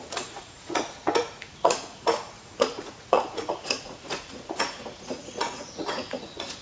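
Hatchet striking wood in quick, even strokes, about two a second: shaping or trimming a wooden stick by hand.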